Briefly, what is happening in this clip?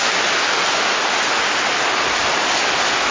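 Mountain stream rushing, a steady hiss of moving water, with a few soft low thumps scattered through it.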